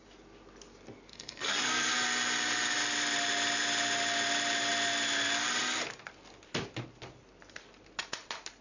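Cordless drill running steadily for about four seconds, drilling out a tamper-proof screw in a plastic hair dryer casing; it starts about one and a half seconds in and stops about five and a half seconds in. A few sharp clicks and knocks follow near the end.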